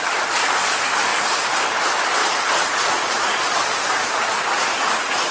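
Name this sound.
crowd applause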